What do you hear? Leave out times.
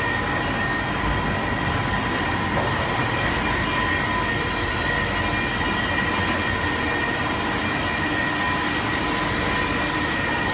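Puffed snack extrusion production line running: a steady, loud machinery noise with a constant high whine.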